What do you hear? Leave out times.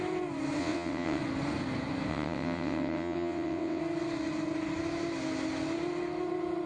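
Racing quadcopter's brushless motors and propellers whining, heard close up from a camera on its own frame.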